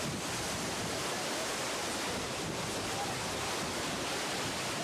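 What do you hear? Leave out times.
Floodwater pouring over a dam spillway.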